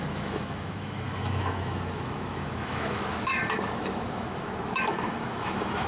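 A metal ladle stirring mutton in ghee in a large aluminium pot, clinking sharply against the pot rim twice, about three and five seconds in, over steady background noise.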